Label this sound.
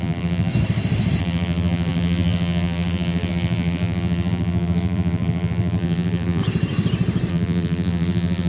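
engine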